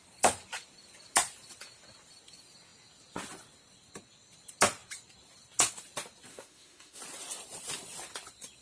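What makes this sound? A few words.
machete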